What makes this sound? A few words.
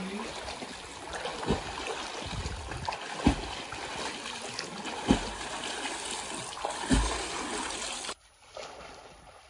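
water splash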